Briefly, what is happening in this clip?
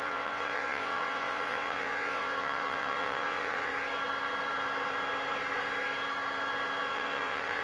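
Handheld hair dryer running steadily, a loud rush of air with a constant motor whine, as it blows thinned acrylic paint across a canvas.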